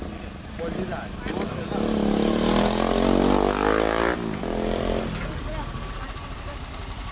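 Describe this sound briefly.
Royal Enfield single-cylinder motorcycles idling close by with a regular thud, under people talking.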